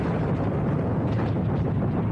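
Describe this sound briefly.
Motorcycle riding at road speed: wind buffeting the mounted microphone as a steady low rumble over the running engine.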